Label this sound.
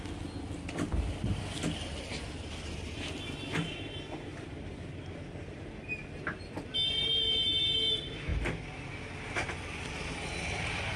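road traffic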